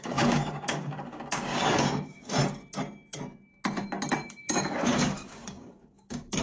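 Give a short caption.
Cast-iron cooktop rings of a wood stove being set back over the firebox with a lid-lifter hook: an irregular run of metal clanks, clinks and scrapes.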